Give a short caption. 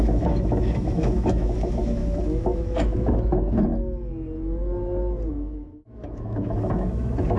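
Linde H20 EVO forklift running while plowing snow: a steady engine rumble with rattles and clanks throughout.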